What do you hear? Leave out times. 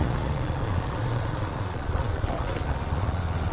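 Motorcycle engine running steadily with wind and road noise, heard from the moving bike: a constant low engine note that holds at one speed.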